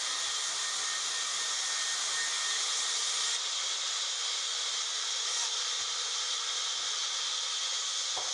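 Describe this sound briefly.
Sawmill band saw running and ripping a teak log into boards: a steady, loud, high sawing hiss.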